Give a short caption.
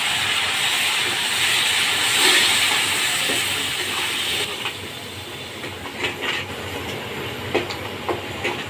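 Wet onion, ginger-garlic and spice paste sizzling in hot oil in a pan.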